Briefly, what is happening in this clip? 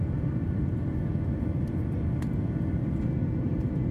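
Cabin noise of a Boeing 737 MAX 8 in flight, heard from a window seat: the steady rumble of its CFM LEAP-1B engines and the airflow, with a faint steady hum above it.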